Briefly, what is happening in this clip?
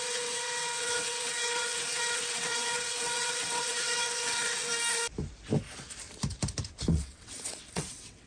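Flexible-shaft rotary tool running at a steady pitch, its bit boring through a nail hole of the horseshoe into the wooden slab beneath.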